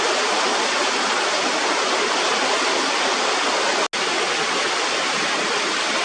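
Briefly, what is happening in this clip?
Small waterfall pouring over a rubber weir, a steady rushing of water.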